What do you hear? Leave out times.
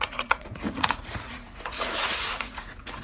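Rapid clacking of keys being typed on an onn.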